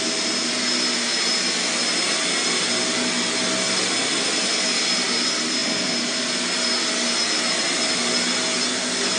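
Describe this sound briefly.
Shark Navigator Swivel upright vacuum cleaner running steadily as it is pushed over carpet, a constant motor noise with a steady high whine.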